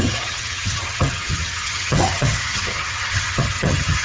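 Minced garlic sizzling in olive oil in a frying pan over low heat, while a wooden spatula stirs and scrapes against the pan about twice a second in irregular strokes.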